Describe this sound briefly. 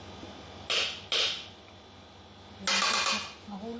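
A metal spoon knocks and clatters against an aluminium cooking pot.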